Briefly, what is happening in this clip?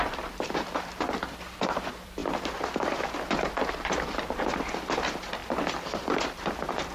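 Footsteps.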